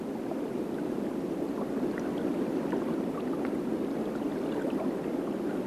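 Steady underwater water ambience: a low gurgling, bubbling wash with scattered faint clicks.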